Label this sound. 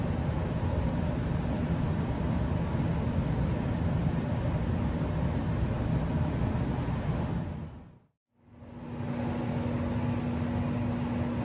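background noise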